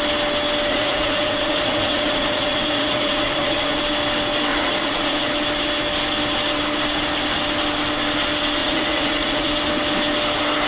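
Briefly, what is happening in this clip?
JR East 701 series 5500 subseries electric train running at speed, heard from inside the car. Steady wheel-and-rail rumble carries through, under a steady hum from the traction equipment.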